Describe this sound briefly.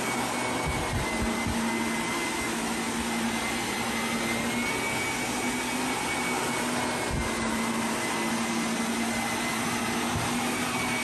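Shark upright vacuum cleaner running on carpet.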